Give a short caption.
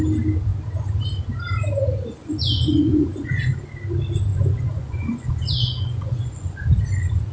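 Budgerigars chirping softly.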